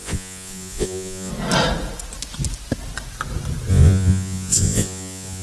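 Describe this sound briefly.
Irregular sharp clicks and taps, about a dozen of them.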